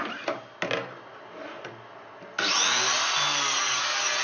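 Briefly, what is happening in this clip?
A quick run of about a dozen hammer blows on a wooden slab.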